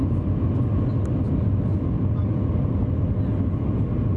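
Steady low rumble and rush of the Shanghai maglev train running on its magnetic guideway, heard inside the passenger cabin, with a faint steady tone above it and no wheel-on-rail clatter.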